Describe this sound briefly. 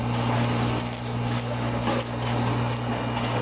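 Industrial vacuum running steadily with a low hum and a rush of air through its 2-1/2 inch hose as it sucks up the last Portland cement from the bottom of a steel drum. Scattered short ticks sound as grit and the nozzle strike the drum.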